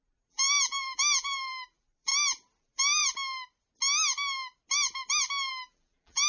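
Repeated high squeaky chirps, each rising and falling in pitch, in quick runs of two or three with dead silence between: an edited-in sound track rather than sound from the scene.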